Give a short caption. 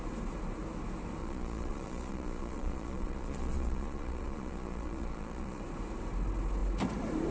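Steady low rumble of a car's engine and tyres heard from inside the cabin, driving slowly on a snow-covered road.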